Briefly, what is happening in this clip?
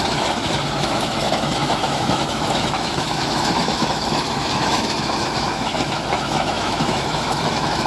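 Kubota MU5502 tractor's diesel engine running steadily under load while it drives a 42-blade Maschio rotavator through the soil, the spinning tiller blades churning the earth.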